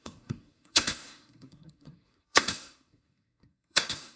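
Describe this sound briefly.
Corded electric staple gun firing staples through wire mesh into a pine board.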